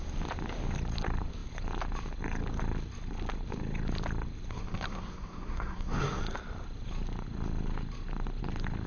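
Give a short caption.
Calico cat purring steadily right against the microphone, with small wet clicks of licking as she grooms her fur.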